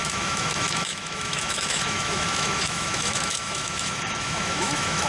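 Steady cabin noise of a Boeing 777-200ER, a low rumble with a faint steady two-note whine, overlaid with crackling clicks; the noise dips briefly about a second in.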